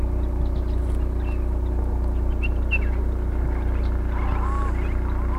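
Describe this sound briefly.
Birds calling at dusk in open grassland: a few short, high chirps.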